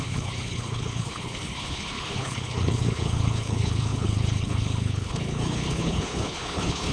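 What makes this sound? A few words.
motorcycle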